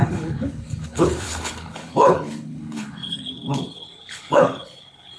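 A dog barking: four short barks spaced about a second apart. A thin, steady high tone sets in about halfway through and runs under the last barks.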